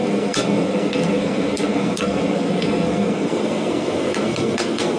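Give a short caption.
Hammer tapping and clinking on steel at the anvil: scattered strikes with pauses as the axe head is set in a holding jig.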